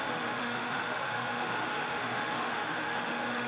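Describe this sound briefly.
Power tools running.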